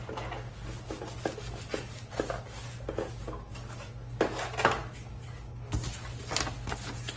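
Handling sounds of packing small black cardboard gift boxes: scattered light knocks and rustles as a box is set down, lifted and wiped with a cloth, and a label sticker peeled from its backing near the end, over a steady low hum.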